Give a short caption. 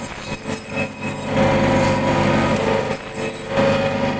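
A small electric motor running with a steady, high-pitched hum, with a few light knocks.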